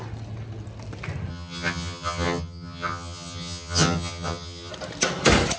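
Plastic grocery bags rustling and keys clinking as they are carried by hand, with a few sharp metallic knocks, the last near the end as the sliding bolt of a painted metal door is handled.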